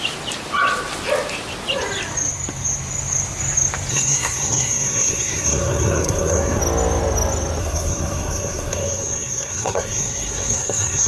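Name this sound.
insect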